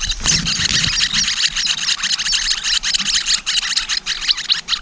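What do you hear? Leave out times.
Leiothrix nestlings begging.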